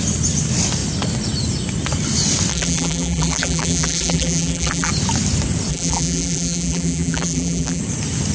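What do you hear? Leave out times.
Outdoor swamp ambience: a steady low rumble with scattered faint clicks and brief chirps.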